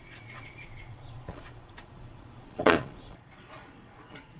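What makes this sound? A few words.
hand saw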